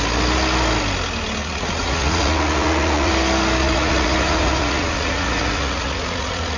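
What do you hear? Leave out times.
Sonalika DI 60 RX tractor's diesel engine revving up and down again and again as it works to pull a loaded trolley through mud.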